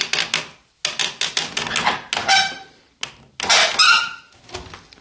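Rapid knocking on a wooden lattice door with a gloved hand, several quick knocks half a second in three bursts with short pauses between them, and a few weaker knocks near the end.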